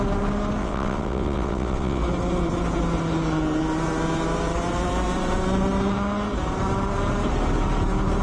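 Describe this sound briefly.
Onboard a 125cc two-stroke shifter kart at racing speed.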